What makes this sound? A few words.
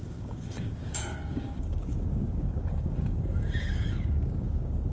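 wind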